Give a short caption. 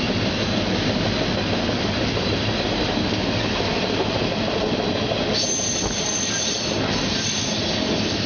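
Freight train rolling along, heard from aboard one of its cars: a steady rumble of wheels and cars on the rails.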